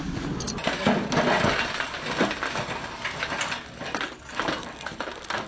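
Lumps of charcoal clinking, crunching and scraping against steel as they are shifted in a steel fire pit with metal tongs, with many quick clicks and knocks.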